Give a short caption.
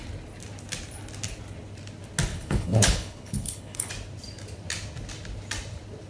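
Dogs' claws clicking and tapping on a tile floor as a German Shepherd and a Schipperke puppy move about, with light jingling from a collar tag.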